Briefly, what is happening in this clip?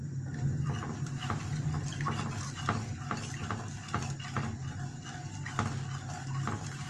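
Metal spoon stirring sugar syrup in a stainless-steel pan, with frequent clinks and scrapes of the spoon against the pan and liquid swishing, over a steady low hum. The syrup is kept moving as it heats so the sugar does not catch on the bottom.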